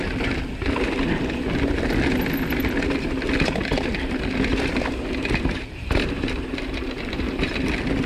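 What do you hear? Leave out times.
Mountain bike tyres rolling fast over a dirt and rock trail, with a steady rumble and frequent knocks and rattles as the bike goes over bumps.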